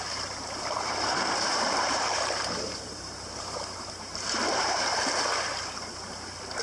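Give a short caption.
Small waves lapping on a shingle beach.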